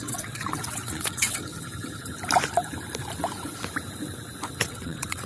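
Water trickling and dribbling as wet hands handle a jar of water and small fish over a plastic container, with scattered light clicks and taps.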